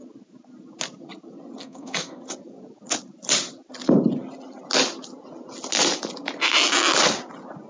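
Packaging being torn open and handled: a run of short rips and rustles, a knock about three and a half seconds in, then a longer stretch of tearing near the end.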